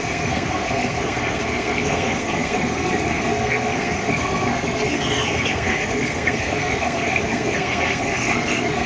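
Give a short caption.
A large flock of 18-day-old broiler chicks calling all at once, a continuous chorus of short peeps and clucks, over a steady hum with a few constant tones.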